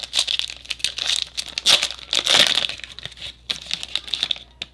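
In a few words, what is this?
card pack wrapper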